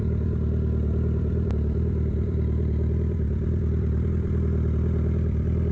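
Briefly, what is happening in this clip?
Suzuki Hayabusa's inline-four engine idling steadily.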